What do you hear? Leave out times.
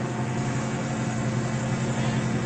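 Diesel engines of parked semi trucks idling, a steady low hum.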